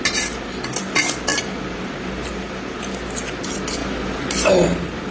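An eating utensil clicking and scraping against a bowl in scattered light taps while noodles are eaten. About four and a half seconds in there is one brief, louder sound.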